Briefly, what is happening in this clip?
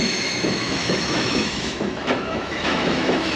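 Passenger train running on steel rails, with a steady rumble of the wheels and cars.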